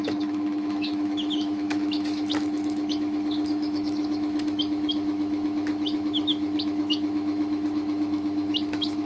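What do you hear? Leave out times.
Domestic chicks peeping in quick runs of short, high, downward-sliding peeps, over a steady low hum that runs beneath them. A few sharp clicks come through now and then.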